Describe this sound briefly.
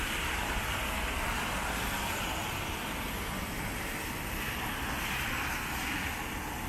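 City street traffic on a rain-wet road.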